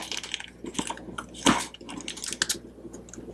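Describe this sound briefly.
Clear plastic packaging sleeve crinkling as a stack of small paper tabs is worked back into it, a run of irregular soft crackles and clicks with a few sharper ones.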